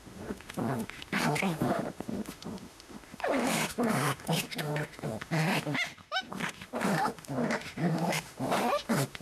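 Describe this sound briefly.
West Highland White Terriers play-growling as they wrestle: a string of short, rough growls and snarls.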